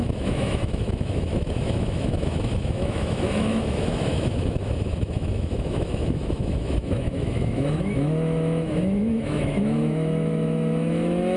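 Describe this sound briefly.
Rallycross car's engine heard from onboard, loud throughout.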